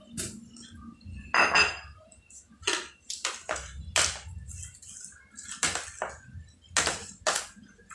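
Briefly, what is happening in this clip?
Hot water poured from a ceramic mug into a plastic tray of pellet bait mix.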